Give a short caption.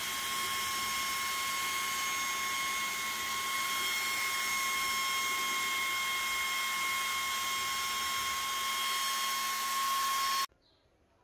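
Homemade high-speed fan built from small computer cooling fans running flat out: a steady rush of air with a high, even whine.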